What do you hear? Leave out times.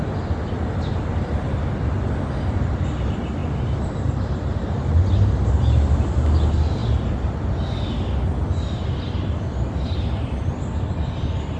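Outdoor ambience of wind in leafy trees, with small birds chirping on and off.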